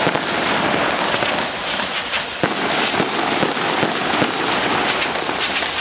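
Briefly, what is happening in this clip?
A Lucky Fireworks 100-shot 30 mm cake firing shot after shot: a continuous hiss from the rising tails, broken by many sharp pops and cracks.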